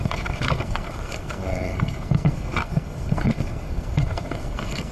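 Cardboard box and bagged plastic parts being handled: scattered knocks and taps with rustling.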